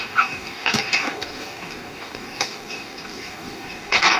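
Handling noise from a compact multimeter in a flexible rubber holster being turned over in gloved hands: soft rubbing and a few light clicks, with a louder cluster of clicks about four seconds in.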